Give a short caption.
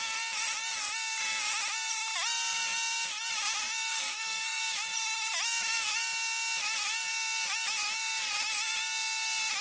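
Toro STX-38 stump grinder under load, its cutter wheel chewing into a large tree stump.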